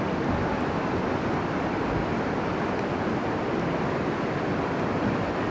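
Steady rush of whitewater rapids, an even, unbroken roar of fast-flowing river water.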